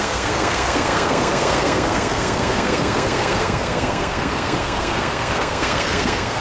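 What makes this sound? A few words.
ocean waves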